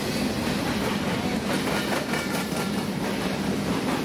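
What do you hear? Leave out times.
A freight train of empty intermodal well cars rolling past, its wheels clicking over the rail joints.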